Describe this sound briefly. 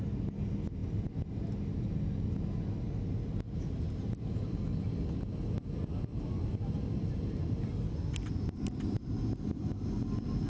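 Steady jet airliner cabin noise during the descent to land: a loud, even drone of engines and airflow with a low steady hum.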